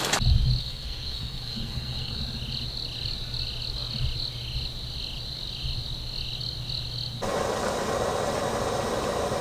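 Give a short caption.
Pork belly sizzling as it grills, a dense crackle with many sharp spits of fat.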